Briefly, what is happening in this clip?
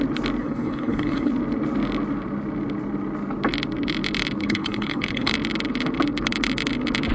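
Riding noise from a Trek 3700 mountain bike on the road, picked up by a body-mounted action camera: a steady rush of tyre and wind noise with many small clicks and rattles from the bike.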